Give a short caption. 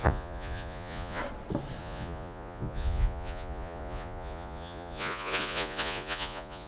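White sandwich bread being worked by hand on a wooden board: the crusts are snipped off with kitchen scissors and the crustless slice is pressed flat. Scattered soft clicks and rubbing.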